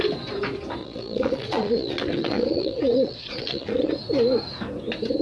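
Domestic pigeons cooing, a run of repeated warbling coos one after another, with a few sharp clicks in between.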